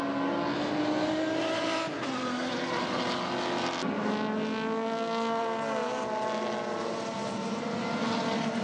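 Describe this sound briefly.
Several historic race cars at racing speed, their engines overlapping. Each engine's pitch climbs under hard acceleration and drops back at each gear change or lift.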